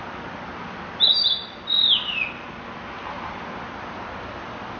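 Male narcissus flycatcher singing: one short phrase about a second in, a few high clear notes followed by a falling slur.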